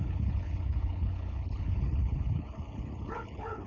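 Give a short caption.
Outdoor ambience: a steady low rumble, with a few short barks from distant dogs scattered through it.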